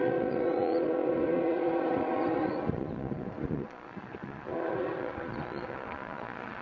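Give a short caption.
Diesel locomotive air horn sounding a multi-note chord for a grade crossing.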